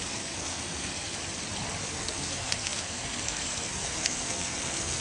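Small tiered water fountain splashing steadily, a continuous hiss of falling water.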